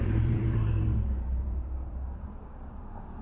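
A car driving past close by: engine hum and tyre noise come in suddenly, hold steady for about two seconds, then fade away.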